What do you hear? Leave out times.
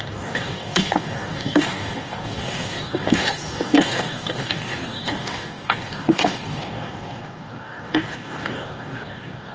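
Several short, sharp clicks and knocks scattered over a faint background hiss.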